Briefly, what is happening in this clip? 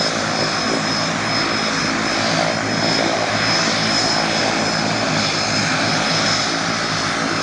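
A de Havilland Canada DHC-6 Twin Otter floatplane's twin turboprop engines idling on the water: a steady propeller drone with a steady high turbine whine over it.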